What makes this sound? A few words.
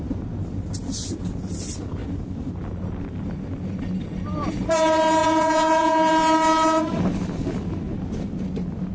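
train horn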